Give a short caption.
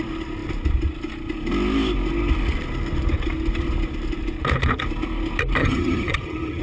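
Dirt bike engine running and revving up and down.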